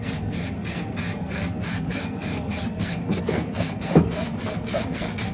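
Aerosol spray-paint can sprayed in short rapid bursts, about three or four a second, putting paint on a metal lamp body. A single knock sounds about four seconds in.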